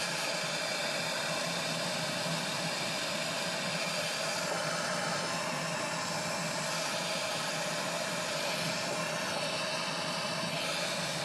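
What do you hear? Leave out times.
MAPP gas hand torch burning with a steady hiss, its flame held on wood in a wood stove to light it.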